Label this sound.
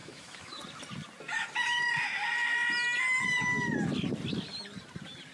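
animal call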